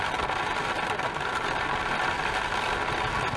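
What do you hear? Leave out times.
Thunderstorm rain and wind beating on an RV, heard from inside: a steady rushing noise with no let-up.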